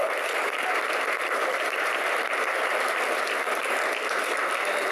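A crowd applauding steadily, with a short voice heard over it right at the start.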